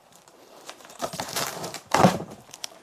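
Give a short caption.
Knife slicing the packing tape on a cardboard shipping box, with scraping and rustling cardboard.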